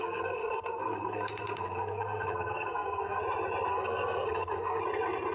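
A steady, engine-like drone with a low buzzing hum beneath it, and four quick clicks about one and a half seconds in.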